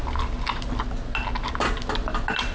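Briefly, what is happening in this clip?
Muddler crushing fresh pineapple chunks in a mixing glass.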